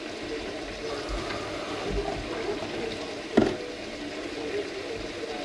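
Food sizzling steadily in a frying pan on a hot hob, with a single sharp clack a little past halfway.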